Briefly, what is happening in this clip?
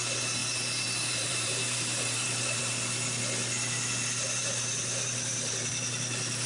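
Bandsaw running steadily with a constant motor hum while its blade cuts through a wooden blank.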